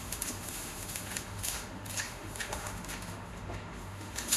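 Crisp, crackly skin of crispy pata (deep-fried pork leg) being pulled apart and bitten, with chewing: scattered short crunches and crackles over a steady low hum.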